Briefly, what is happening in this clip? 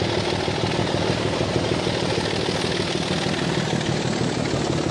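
Model train running past close by: its wheels click rapidly over the rail joints over a steady hum.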